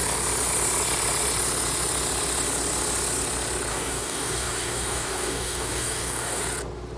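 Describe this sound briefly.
Bandsaw running and cutting along a curved pencil outline in thick wood stock.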